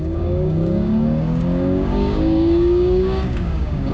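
Porsche 991 GT3's naturally aspirated 4.0-litre flat-six engine accelerating hard, its pitch climbing in steps, then easing off near the end.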